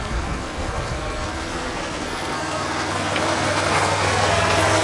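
Polaris Ranger side-by-side UTV driving past on a gravel driveway, its engine running and its tyres crunching over the gravel, growing louder as it draws close and goes by.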